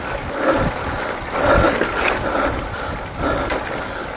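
Mountain bike ridden up a singletrack climb: the rider's breathing comes in soft pulses about once a second, over light clicks and rattles from the bike, with one sharp click about three seconds in.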